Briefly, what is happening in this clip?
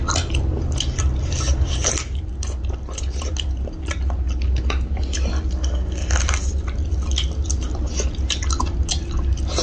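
Two people chewing and eating rice and curry with their fingers: wet chewing, lip smacks and scattered small clicks, over a steady low hum.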